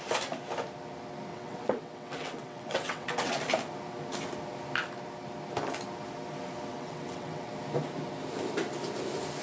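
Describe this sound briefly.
Someone rummaging through household things for tools: irregular knocks, clicks and clatters of objects being moved and set down, over a steady hum.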